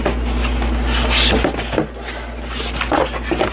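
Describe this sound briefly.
Cardboard Little Caesars pizza box being handled: its flaps moved and pressed down, with scattered taps and rustles, over a steady low hum.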